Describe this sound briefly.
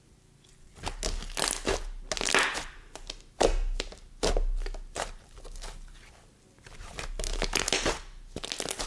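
Soft, whipped slime being stretched, folded and squeezed by hand, giving off clusters of sticky popping and crackling as small air pockets burst.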